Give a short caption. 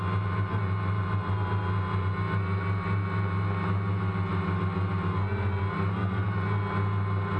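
DJI Phantom quadcopter's electric motors and propellers, heard through its onboard camera in flight.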